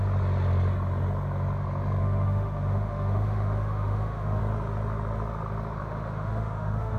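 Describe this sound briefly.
Kubota M7508 tractor's turbocharged diesel engine running steadily under load while it pulls a disc plough through soil. The sound is an even, unbroken engine drone with a deep low hum.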